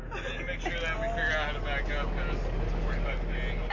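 Charter bus engine and road noise droning steadily inside the passenger cabin, with several passengers talking over it.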